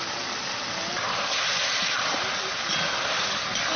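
Uncovered curry of taro stolons and snails sizzling and steaming in a metal wok, the hiss growing louder about half a second in as it is stirred. A metal spatula clicks against the wok a couple of times near the end.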